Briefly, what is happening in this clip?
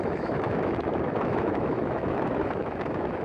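Steady, loud highway driving noise heard from inside a moving car: road and wind noise mixed with the engines of a large pack of motorcycles riding ahead.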